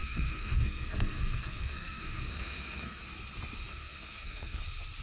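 Wind buffeting the microphone in low gusts, with a few knocks in the first second and a half before it settles to a steadier rumble. A constant high-pitched hiss runs under it.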